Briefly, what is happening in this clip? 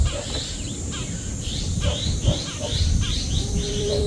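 Birds chirping over and over in short, quick high notes, over a steady high-pitched insect buzz.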